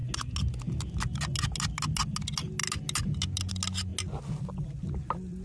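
A quick, uneven run of sharp taps, about five or six a second, that stops about three and a half seconds in, over a low steady hum.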